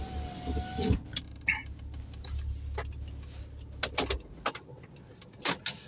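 Inside a BMW car: a power window motor whines and stops with a knock about a second in, over a low hum that cuts out near four and a half seconds in. A few sharp clicks follow near the end.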